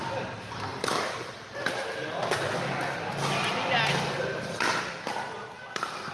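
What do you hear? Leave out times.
Pickleball paddles hitting the plastic ball and the ball bouncing on the court, sharp irregular knocks coming from several courts at once in a reverberant hall, over people talking.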